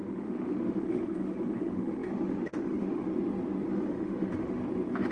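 Milk poured from a plastic gallon jug into a glass measuring cup, over a steady low background hum. The sound cuts out for an instant about two and a half seconds in.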